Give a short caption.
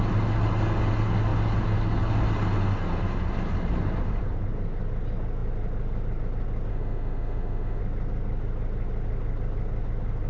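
Diesel engine of a recovery truck running steadily with a strong low hum.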